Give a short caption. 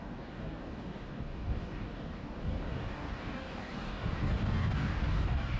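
Wind rumbling on the camera microphone over outdoor street noise and traffic.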